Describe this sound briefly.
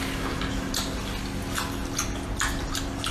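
A person chewing and biting into boiled octopus, making wet smacking mouth sounds and a string of short, sharp clicks, with a faint steady hum behind.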